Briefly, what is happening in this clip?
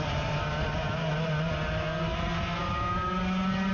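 Onboard sound of a 100cc two-stroke kart engine at racing speed.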